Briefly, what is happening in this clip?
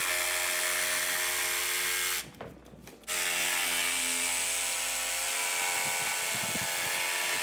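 Milwaukee 12-volt cordless jigsaw with a fine blade cutting through a plastic rear bumper, running in three long cuts with short pauses between them.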